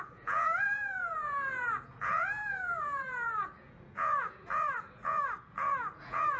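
A woman imitating an animal call with her voice: long calls that rise and then fall in pitch, each about a second and a half, followed by a quicker run of short calls of the same shape, about two a second.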